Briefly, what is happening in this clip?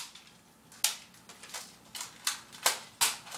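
Plastic toy foam-dart blasters being handled: irregular sharp plastic clicks and clacks, some in quick clusters, as the blasters are worked and set down on a table.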